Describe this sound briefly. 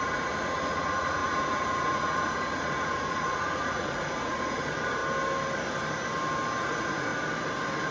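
HDPE pipe extrusion and coiling machinery running steadily, with a few steady whining tones over a mechanical hum.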